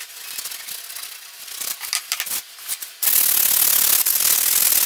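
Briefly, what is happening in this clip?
Hand sanding of a scroll-sawn wooden fretwork panel with a P150 sanding disc.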